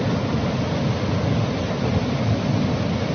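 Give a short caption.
Victoria Falls, the Zambezi River pouring over the cliff into the gorge, in a dense, steady rush of falling water.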